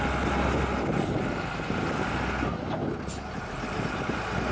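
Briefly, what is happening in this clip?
A JCB loader's diesel engine runs steadily under load as the machine lifts and carries a large rock in its front bucket, with a few short clicks.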